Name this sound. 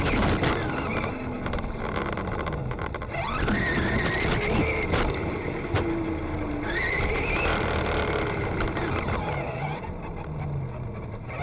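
RC car motor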